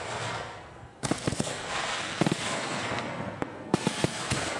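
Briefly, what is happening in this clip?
Fireworks being fired at close range from the ground.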